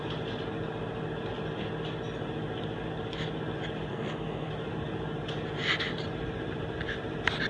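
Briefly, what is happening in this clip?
Steady indoor hum holding several pitches, with a few faint, short clicks or taps scattered through it.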